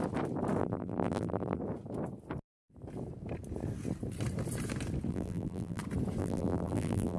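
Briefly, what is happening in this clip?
Wind noise on a phone's microphone mixed with clicks and knocks from roller-hockey sticks, ball or puck, and inline skates on an outdoor rink surface.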